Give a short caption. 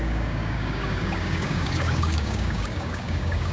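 Water splashing and dripping in a dog's paddling pool as an English bulldog dips his mouth in and lets it run off his jowls.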